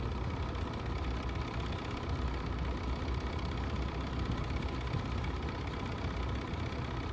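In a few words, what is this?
sewing machine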